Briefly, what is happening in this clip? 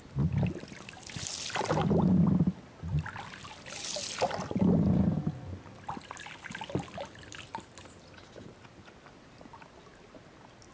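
Water splashing and trickling in repeated bursts.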